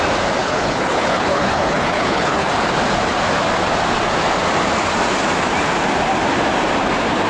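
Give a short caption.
Ocean surf breaking steadily on the beach, a continuous even rush.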